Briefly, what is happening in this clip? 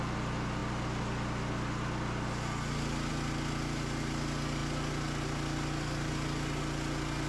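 Frontier OS27 portable bandsaw mill running steadily on its small petrol engine while the blade cuts along an ash log. The engine note shifts in pitch a few times as the load changes.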